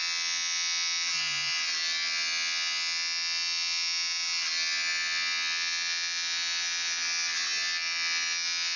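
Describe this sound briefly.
Electric hair clippers switch on and run with a steady buzz while cutting short hair.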